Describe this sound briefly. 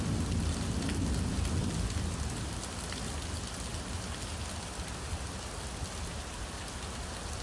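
Heavy rain pouring and splashing on the ground, with rolling thunder.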